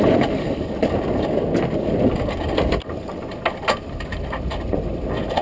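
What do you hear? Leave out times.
Yacht's roller furler turning as the genoa is rolled in, giving scattered mechanical clicks over a steady low rushing of wind and water.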